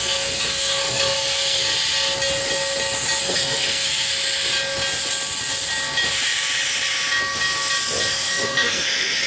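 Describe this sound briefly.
Small 0-6-0 steam locomotive starting off slowly.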